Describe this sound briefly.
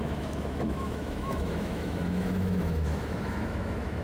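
Fire chief's red pickup truck pulling away and driving off, its engine noise over a steady low rumble.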